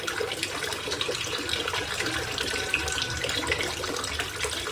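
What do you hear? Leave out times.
Water from a turtle-shaped fountain spout pouring steadily and splashing into a small garden fish pond.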